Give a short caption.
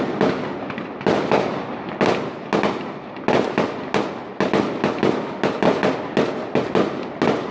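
Fireworks display.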